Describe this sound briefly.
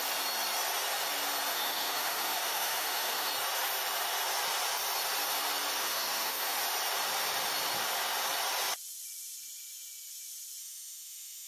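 Evolution 400 W power file, a narrow-belt file sander, grinding down a weld bead on metal, its abrasive belt running steadily against the weld.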